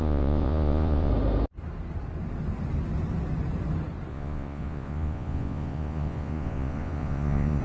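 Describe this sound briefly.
Orion VII city transit buses running at a curbside stop. One pulls away with a whine that falls in pitch.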